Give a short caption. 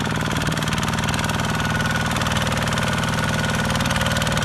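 Kubota ZT155 single-cylinder diesel engine of a two-wheel walking tractor running under load, pulling a loaded trailer through mud.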